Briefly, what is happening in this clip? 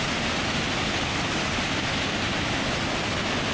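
Mountain stream waterfall pouring into a rocky pool: a loud, steady rush of white water.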